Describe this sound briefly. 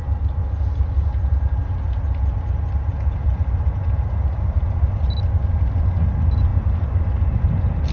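Low, steady rumble of a pair of GE diesel locomotives approaching with a train.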